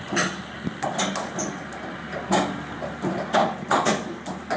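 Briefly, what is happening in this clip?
Forklift engines running under load as they push the wheeled steel cradle carrying the ship, with frequent irregular knocks and clunks of wood and metal from the cradle and its timber shoring.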